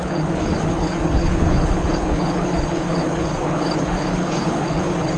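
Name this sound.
honey bee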